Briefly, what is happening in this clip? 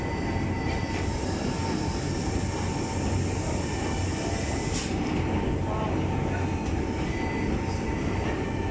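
Steady running noise of the Monte Generoso electric rack railway car heard from inside the passenger cabin.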